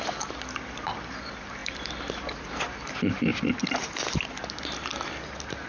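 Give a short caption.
Mouth and nose noises of a small flat-faced dog right at the microphone: scattered faint clicks and smacks.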